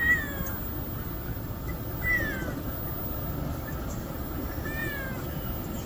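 Street cat meowing three times, short calls about two seconds apart, each rising briefly and then falling in pitch, over a steady low rumble.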